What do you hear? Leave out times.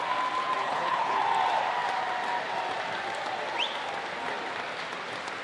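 Sustained audience applause in a hall, steady throughout, with indistinct voices under it.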